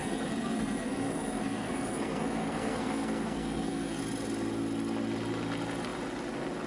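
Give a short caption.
Helicopter flying overhead: steady rotor and engine noise.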